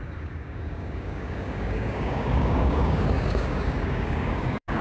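Road traffic noise with wind rumbling on the microphone, swelling about two seconds in, with a split-second break in the sound near the end.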